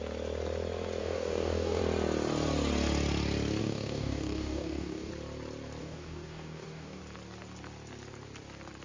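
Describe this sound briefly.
A motorcycle rides up and passes close by, its engine note loud and dropping in pitch as it goes past.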